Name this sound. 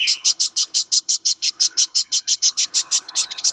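budgerigar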